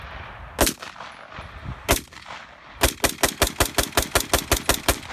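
Colt 6920 AR-15 rifle firing 5.56 mm rounds outdoors: two single shots about a second and a half apart, then a fast string of about a dozen shots at roughly six a second.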